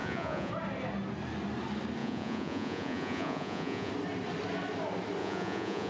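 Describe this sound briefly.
A field of IMCA Sportmod dirt-track race cars running hard, their V8 engines blending into one loud, continuous sound.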